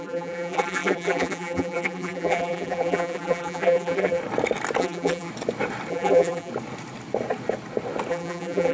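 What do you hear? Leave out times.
Irregular knocks, scuffs and rubbing as a tree climber works his way up the trunk on a rope, hands and body against the bark.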